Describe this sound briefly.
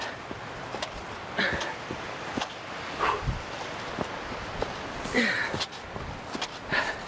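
Running footsteps scrambling up a rocky, leaf-strewn trail, with irregular knocks and rubs of a handheld camera jolting at each stride.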